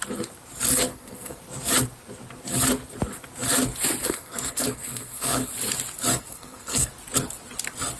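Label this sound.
hand tool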